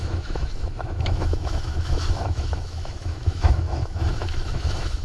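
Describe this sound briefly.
Skis running and scraping over snow on a steep descent, with heavy wind buffeting on the action-camera microphone. The hiss of the snow swells and fades with each turn, and a few sharp clicks cut through.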